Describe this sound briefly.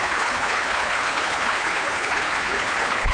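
Audience applauding steadily.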